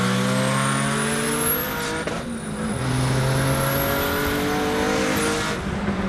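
Car engine at full throttle heard from inside the cabin. The revs climb steadily, drop at an upshift about two and a half seconds in, and climb again until they fall off about five and a half seconds in. A thin high whistle rises with the revs.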